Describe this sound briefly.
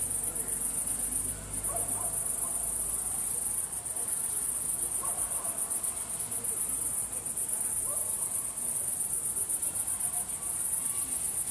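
Crickets chirping in a steady, high-pitched continuous chorus.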